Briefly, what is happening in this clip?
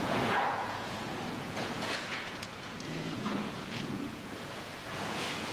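Loud, uneven rustling and rubbing noise that swells and fades, with a few soft knocks, like a clip-on microphone brushing against vestments as its wearer walks.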